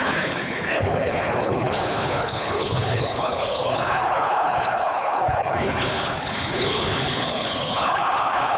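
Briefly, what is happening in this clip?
Live sound of a basketball game in a large gym: a basketball bouncing on the hardwood court, with players' and spectators' voices echoing through the hall.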